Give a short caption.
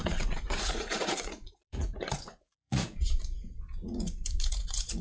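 Foil-wrapped trading card packs crinkling and crackling as they are pulled out of a cardboard hobby box and handled, with many sharp clicks.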